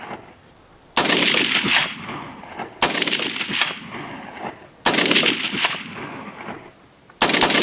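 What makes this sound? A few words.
rifle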